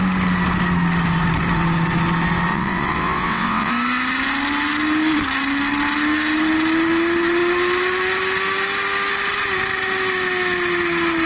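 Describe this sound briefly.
Sport motorcycle engine with a carbon slip-on exhaust, ridden hard on a track.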